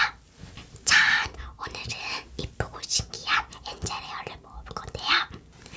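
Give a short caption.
A girl talking softly in a whisper, in short phrases. Later come faint scattered clicks as brittle spun-sugar angel-hair candy is handled.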